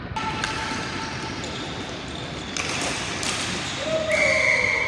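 Ball hockey game sounds in a rink: players' voices and sharp clacks of sticks and ball on the plastic sport-court floor. About four seconds in, a sustained high steady tone starts.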